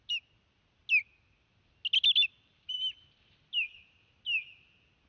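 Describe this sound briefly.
Osprey alarm calls.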